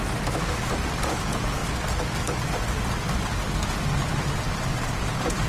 Sound effects > Other
It's raining softly outside and the drops hit the window lightly.